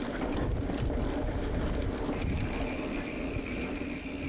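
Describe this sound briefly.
Mountain bike being ridden along a dirt cross-country trail: tyres on the ground, rattling and clicking from the bike, and a steady low rumble of wind on the microphone. Sharp knocks come over bumps.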